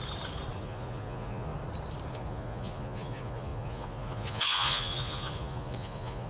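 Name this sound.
baseball bat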